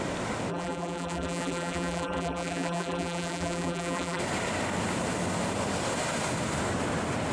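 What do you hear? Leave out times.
Steady rush of ocean surf and wind on the microphone.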